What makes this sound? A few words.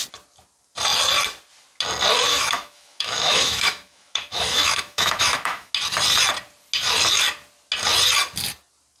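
file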